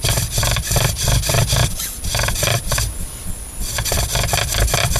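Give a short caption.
Hazel bow drill in use: the bow is sawn back and forth, spinning the spindle in the fireboard with a rhythmic rubbing scrape on each stroke.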